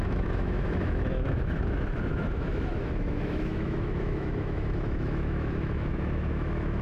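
Motorcycle engine running steadily while riding, mixed with tyre noise on a wet road.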